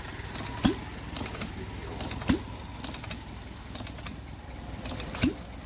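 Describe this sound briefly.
Hand-built ten-cycle engine made from Briggs & Stratton parts running slowly.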